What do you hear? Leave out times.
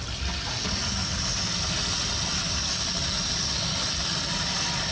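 Water rushing through a stainless-steel float valve into a plastic water tank.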